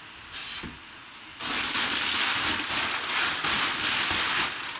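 Crumpled brown kraft packing paper rustling and crackling as hands pull it out of a cardboard box. There is a short rustle about half a second in, then steady crinkling from about one and a half seconds in.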